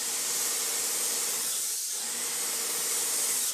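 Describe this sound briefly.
Wagner Control Pro airless paint sprayer spraying paint onto a wall: a loud, steady hiss from the spray gun with a hum beneath it, its pressure turned up to cut tailing at the edges of the fan.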